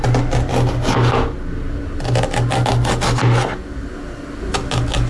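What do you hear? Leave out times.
Garlic and ginger being grated on a metal box grater: four runs of quick rasping strokes with short pauses between them.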